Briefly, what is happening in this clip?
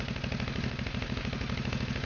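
Ducati Hypermotard 939 SP's Testastretta L-twin engine running loud through an aftermarket SC Project carbon high-mount exhaust, idling between about six quick throttle blips that rev it up and let it fall back.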